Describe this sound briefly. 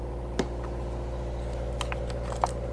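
A steady mechanical hum of a running motor throughout.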